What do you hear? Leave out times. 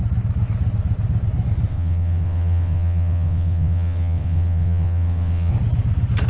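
1985 Honda V65 Sabre's 1100cc V4 engine running at low revs.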